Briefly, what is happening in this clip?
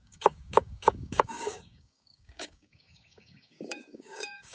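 Kitchen knife striking a wooden cutting board: a series of sharp, irregular knocks, coming in quick runs, as a tomato is cut and diced.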